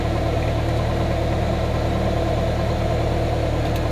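Piston engine of a single-engine light aircraft running steadily, heard inside the cockpit as an even drone.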